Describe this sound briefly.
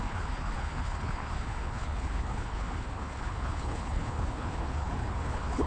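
Steady, uneven wind rumble on the microphone at the water's edge.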